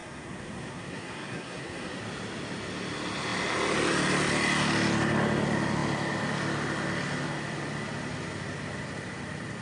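A motor vehicle passing by: its engine and road noise swell to a peak about four and a half seconds in, then fade away.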